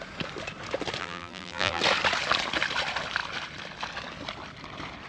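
A Doberman running through shallow water, its legs splashing and sloshing in quick irregular splashes that are loudest and busiest about one and a half to two and a half seconds in, then ease off.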